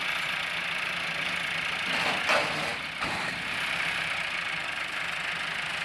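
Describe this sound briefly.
Massey Ferguson 385 tractor's four-cylinder diesel engine running steadily at idle.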